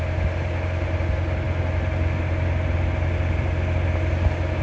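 EMD GP9 diesel locomotive's 16-cylinder two-stroke engine running, a steady low drone with a faint steady tone above it.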